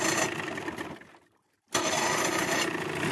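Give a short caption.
Evinrude 25 hp outboard motor running and pushing a jon boat along. It comes in as a few short stretches split by gaps of silence.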